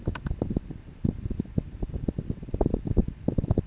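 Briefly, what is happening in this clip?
Typing on a computer keyboard close to the microphone: a fast, irregular run of taps and knocks.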